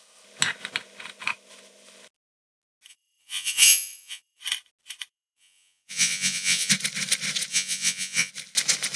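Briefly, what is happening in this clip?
Light metallic clicks.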